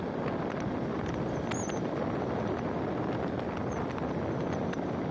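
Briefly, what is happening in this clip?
Steady rush of wind on the microphone and road noise from a moving motorcycle.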